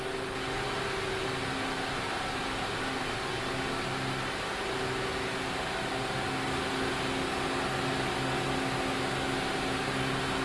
vianden, dam wall, generator room
Walking down and opening the doors to the generator room of the dam. The sound of the engines and SEO engineer Mr. Schuhmacher explaining that there is no machine active by the time to generate electricity.
Vianden, Damm, Maschinenraum
Hinuntergehend und die Türen des Motorenraums des Dammes öffnend. Das Geräusch von Maschinen und SEO-Mechaniker Herr Schuhmacher erklärt, dass gegenwärtig keine Maschine zur Energieerzeugung aktiv ist.
Vianden, Mur du barrage, salle des transformateurs
Descente et ouverture des portes qui mènent à la salle des générateurs du barrage. Le bruit des moteurs et M. Schuhmacher, l’ingénieur de SEO, expliquant qu’aucune machine n’est actuellement en train de produire de l’électricité.
Luxembourg